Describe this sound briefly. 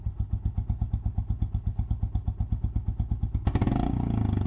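Royal Enfield Meteor 350's single-cylinder engine idling and revved in short throttle blips through its stock exhaust muffler.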